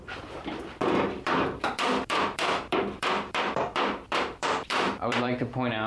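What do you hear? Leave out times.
Paint tubes and small bottles set down one after another on a metal tabletop.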